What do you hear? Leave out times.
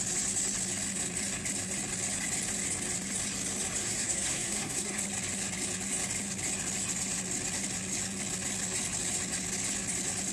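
1984 Chevrolet Monte Carlo SS's V8 idling steadily through its exhaust.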